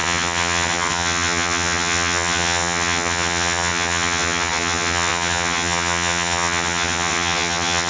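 Steady rush of water spraying and splashing from splash-pad fountains, with indistinct voices mixed in.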